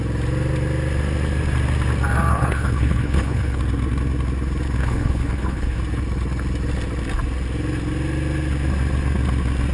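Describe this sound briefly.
Motorcycle engine running as the bike is ridden along a dirt road.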